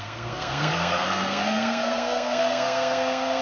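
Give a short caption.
Modified 4WD ute's engine revving hard under load as it climbs a steep muddy creek bank.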